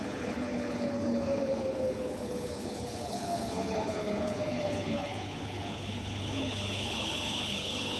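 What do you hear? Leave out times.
Renfe Cercanías electric commuter train coming into a station.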